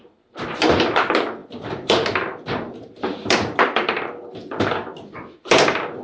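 Foosball table in play: the hard ball is struck by the rod-mounted plastic figures and rods knock against the table, making a run of sharp knocks and thunks at irregular intervals, with a loud bang just before the end.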